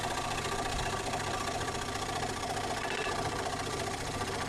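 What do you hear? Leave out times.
Scroll saw running, its reciprocating blade cutting through a wooden board with a fast, steady chatter.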